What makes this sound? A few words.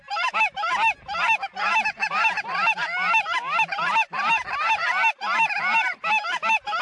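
goose call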